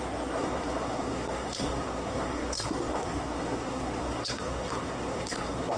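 A person chewing food quietly, with a few short wet mouth clicks spread through.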